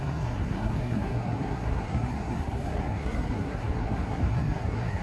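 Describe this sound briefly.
Steady low rumble of a slow-moving train of new R211T subway cars rolling away along street-level track.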